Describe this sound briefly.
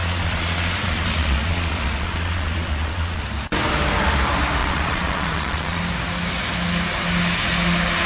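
Wet-road traffic in rain: a steady hiss of rain and tyres on soaked asphalt over a low engine hum.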